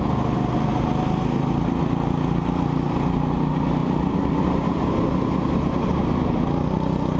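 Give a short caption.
Go-kart engine heard close up from the driver's seat, running hard for a lap.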